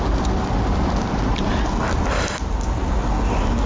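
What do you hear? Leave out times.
Kimchi fried rice sizzling steadily on a hot stone griddle as it crisps into a crust (nurungji) on the bottom.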